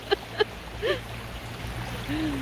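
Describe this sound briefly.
Fast-flowing flood water rushing steadily around a man's legs as he wades across against the current.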